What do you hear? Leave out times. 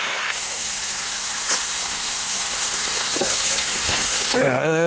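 Beef sirloin steak sizzling steadily in a grill pan on a portable gas stove.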